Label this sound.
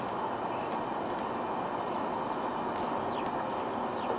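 bird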